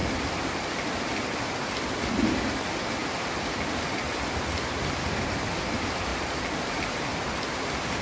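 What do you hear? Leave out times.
Heavy rain pouring steadily, with low rumbles of thunder rising briefly several times.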